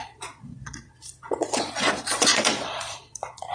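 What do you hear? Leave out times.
Small plastic LEGO pieces being pulled off one plate and pressed onto the studs of another: scattered light clicks and snaps with handling rustle.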